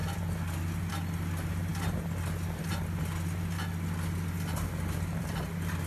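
New Holland small square baler with a bale thrower running behind a tractor in the hay field: a steady engine drone with a light knock repeating about once a second from the baler.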